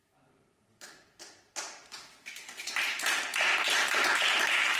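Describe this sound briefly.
Audience applauding.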